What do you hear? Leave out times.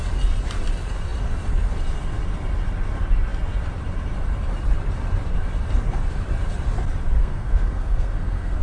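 Hino coach at highway speed heard from inside the cabin: a steady low rumble of engine and road noise.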